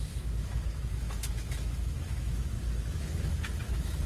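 Road and engine noise inside a moving van's cabin on a rough rural road: a steady low rumble with a couple of sharp knocks or rattles. It stops abruptly near the end.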